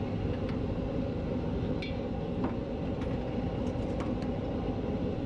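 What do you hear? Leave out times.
Gas wok burner running at full flame, a steady rushing noise, with a few sharp clinks of a metal ladle against the iron wok.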